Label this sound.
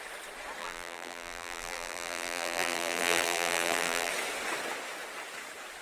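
waves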